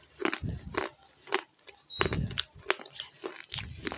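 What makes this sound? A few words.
chewing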